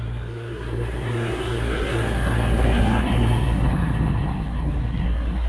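Class 221 Super Voyager diesel-electric unit standing at the platform with its underfloor Cummins diesel engines idling: a steady low hum, with a broader rushing noise that swells from about two seconds in and eases near the end.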